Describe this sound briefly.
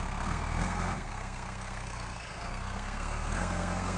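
JCB backhoe loader's diesel engine running, revving up and settling back several times as the loader bucket is worked.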